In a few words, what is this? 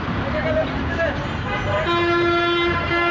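vehicle horn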